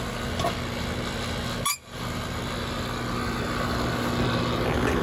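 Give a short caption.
Outdoor air-conditioning condenser units running with a steady electrical hum from the compressor and fan.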